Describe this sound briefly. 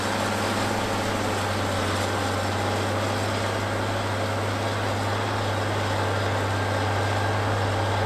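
White 185 tractor's diesel engine running under load while pulling a chisel plow through corn stalks.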